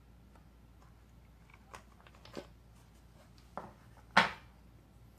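Handling noise: a brass cartridge case being taken from its box and turned in the hand, with scattered small clicks, a sharp knock about four and a half seconds in and a short clatter of knocks a second later.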